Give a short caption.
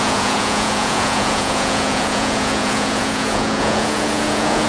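Electric motor and pusher propeller of a Mako flying wing over heavy wind rush, heard on board.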